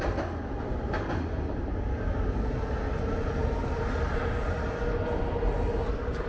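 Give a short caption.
Market–Frankford Line elevated train running over the steel El structure.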